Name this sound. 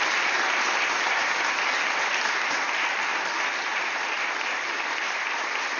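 audience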